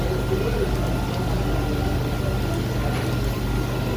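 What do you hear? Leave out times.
A steady low mechanical hum with a thin steady whine above it, and indistinct voices in the background.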